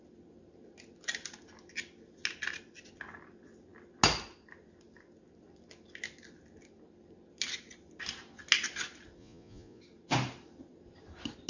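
Two eggs cracked one after the other on the rim of a ceramic bowl: two sharp knocks about six seconds apart, each followed by small crackling clicks as the shell is pulled open. Near the end a metal fork starts beating the eggs and banana, clicking quickly against the bowl.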